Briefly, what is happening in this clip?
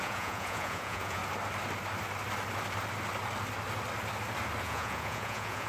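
Steady rain falling in a thunderstorm.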